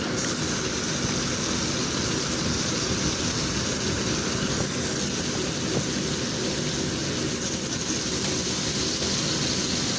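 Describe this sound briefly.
Garlic and onion sizzling in hot oil in a frying pan with browned chicken pieces as they are sautéed and stirred with a metal spatula.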